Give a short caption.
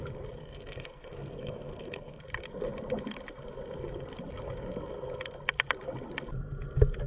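Water sloshing and splashing.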